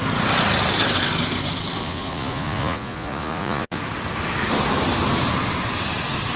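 Street traffic: motor vehicles running and passing, with one swelling past close about half a second in. The sound drops out for an instant about three and a half seconds in.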